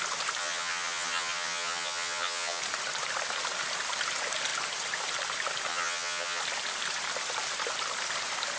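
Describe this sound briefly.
Small stream running over rocks: a steady babble of flowing water with many small splashes and drips.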